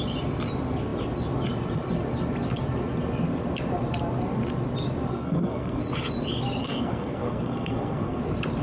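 Close-up eating sounds from someone eating rice and fried pork ribs by hand: chewing with many small clicks and smacks. A bird chirps briefly twice, once at the very start and again about five and a half seconds in.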